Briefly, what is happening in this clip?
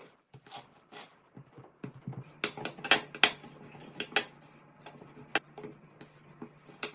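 A long wooden rolling pin rolling out dough rounds on a silicone mat over a worktop.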